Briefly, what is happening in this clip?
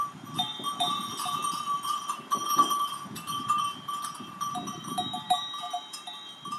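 Cowbells on calves' neck straps clanking and ringing irregularly as the calves move about.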